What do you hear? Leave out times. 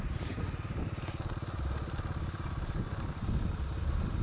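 Motorcycle running while being ridden over brick paving, with wind rumbling on the microphone.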